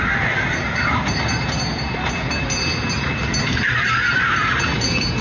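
Kiddie ride train running along its track with a steady low noise, amid outdoor fairground din, with bursts of higher hiss about three and a half seconds in and near the end.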